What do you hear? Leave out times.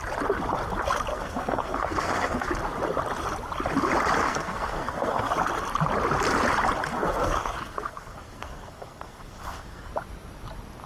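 Kayak being paddled.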